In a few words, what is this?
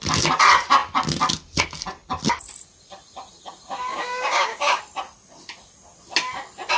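chickens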